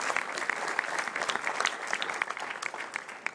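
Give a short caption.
The grand piano's last chord fades out.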